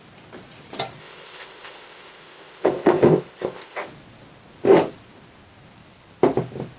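A valve amplifier's metal chassis being handled and turned over on a wooden workbench: a series of knocks, bumps and scrapes of metal against wood, with a cluster about two and a half seconds in and more near the end.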